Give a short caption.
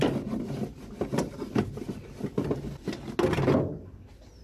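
Irregular clicks, knocks and rattles of tools and parts being handled.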